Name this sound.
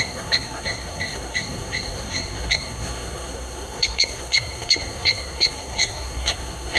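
lapwing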